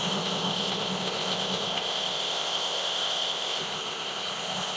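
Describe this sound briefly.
TM 130 snowmobile-trail groomer running steadily while towing its grooming drag through snow. The engine pitch wavers slightly, and a few light knocks come through.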